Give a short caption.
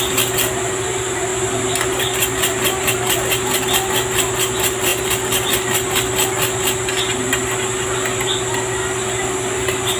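Small brush scrubbing a watch movement part held in tweezers in a tin of cleaning fluid.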